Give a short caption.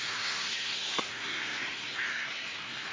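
A dense chorus of many wild birds chirping and singing together, continuous and unbroken.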